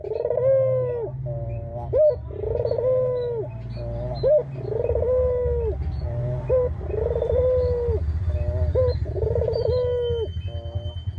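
Barbary dove (puter) cooing: five repeated two-part coos about every two seconds, each a short sharp note followed by a longer drawn-out coo, then the calling stops.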